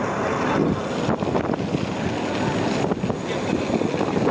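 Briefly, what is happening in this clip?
Wind buffeting the microphone outdoors, a steady rough rumble.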